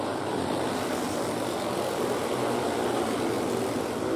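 Engines of several classic racing motorcycles running hard as the bikes pass along the track, blending into one steady, loud engine noise.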